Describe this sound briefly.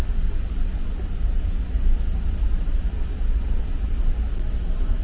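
Steady low rumble of the ferry Shimanto's engines, heard from inside the ship.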